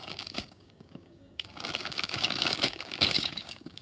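Clear plastic packaging bag crinkling as hands handle it, light at first and growing louder and denser from about one and a half seconds in.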